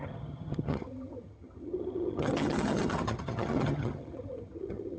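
Iranian high flyer pigeons (silver Toghi) cooing, with a loud burst of wing flapping starting about two and a half seconds in and lasting over a second.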